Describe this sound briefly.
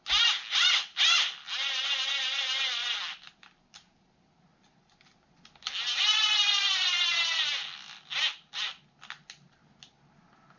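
Cordless drill-driver motor whirring as it drives the screws into an RC car's differential case, with three quick blips.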